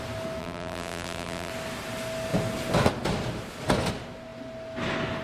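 Steady workshop background noise with a constant single-pitched hum, broken by two sharp knocks about two and a half and three and a half seconds in.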